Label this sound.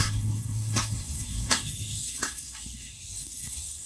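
background noise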